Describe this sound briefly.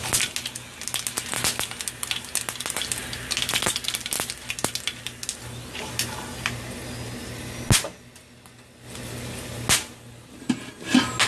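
Mustard seeds popping and spluttering in hot coconut oil in a frying pan: many sharp, irregular pops.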